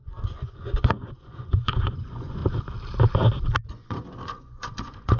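Wind rumbling on the microphone and water lapping against a small boat, with a string of sharp knocks and clanks as a metal grapnel anchor is hauled aboard and set down on the deck.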